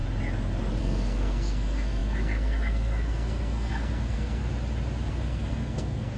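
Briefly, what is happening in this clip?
Semi-truck engine and road noise running steadily while driving on the highway, a continuous low drone that rises and falls a little with no sharp events.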